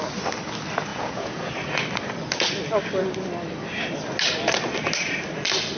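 Single rattan sticks clacking in stick-fighting sparring: sharp, irregular cracks, a quick pair about two and a half seconds in and a burst of three or four in the last two seconds.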